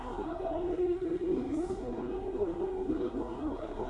Park Lane, Harare, Zimbabwe - City Presbyterian Church Harare
Its almost 7 and I’m rushing for my combi taxi on the other side of Harare Gardens… as I turn the corner into Park Lane, past the National Gallery, gospel sounds are filling the street. All windows and doors are open on the building opposite the hotel… I linger and listen… and I’m not the only one…